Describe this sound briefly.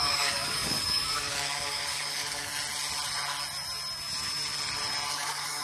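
A GOOSKY S2 small electric RC helicopter spooling up.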